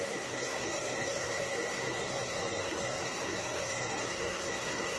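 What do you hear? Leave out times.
A few light metallic clicks of hand-work.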